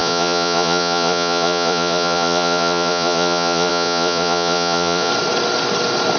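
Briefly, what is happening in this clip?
Stand mixer running steadily, its flat beater creaming butter and sugar in a steel bowl.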